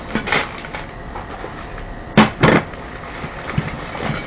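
Cardboard takeout boxes and paper packaging being handled and rustled on a table. Two sharp clacks come close together about two and a half seconds in, with lighter knocks and rustling around them.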